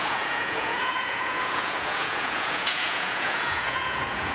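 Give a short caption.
Arena crowd noise during a ringette game.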